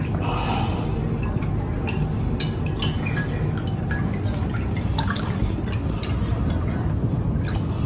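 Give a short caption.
Drips and small splashes of water in a bowl of pani puri water, with scattered light clicks over a steady low hum.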